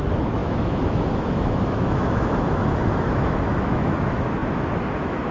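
Steady wind rumble on the microphone over the continuous wash of surf.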